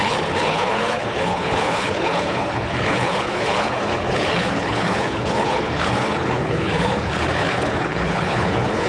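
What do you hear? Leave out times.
Several demolition derby cars' engines revving hard at once, their pitches constantly rising and falling as they accelerate into each other.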